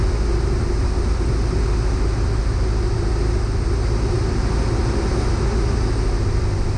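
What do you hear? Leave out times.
Piper PA-38 Tomahawk's four-cylinder Lycoming O-235 engine and propeller droning steadily, heard inside the cabin on approach.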